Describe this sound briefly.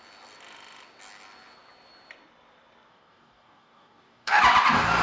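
A few faint clicks.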